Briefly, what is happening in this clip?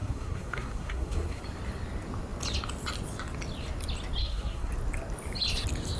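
Cats chewing wet cat food from a bowl: quick, irregular wet smacking and clicking, with a few bird chirps in the background.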